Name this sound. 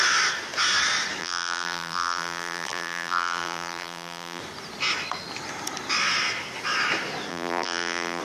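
bird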